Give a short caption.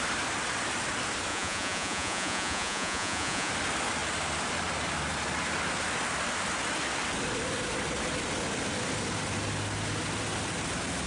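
Steady noise of dense, slow motorway traffic on a rain-soaked road: tyres hissing on wet asphalt over the hum of many engines, with a heavier engine drone swelling briefly now and then.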